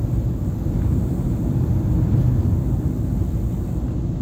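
Steady low rumble of a moving car heard from inside the cabin: tyre, road and engine noise with no distinct events.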